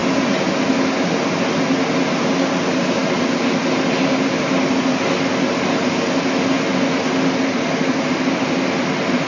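Rubber-tyred Montreal Metro Azur train heard from inside the car, running at speed through the tunnel and arriving at a station near the end. Steady rolling noise with a few held motor tones.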